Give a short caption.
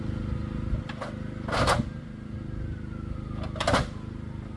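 A steady engine hum of an idling vehicle.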